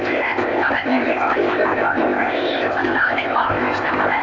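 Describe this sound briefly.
A woman talking amid the chatter of a tightly packed crowd, with several voices overlapping throughout.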